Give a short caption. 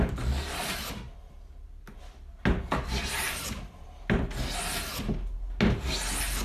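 Veritas low-angle jack plane shaving a mahogany board by hand.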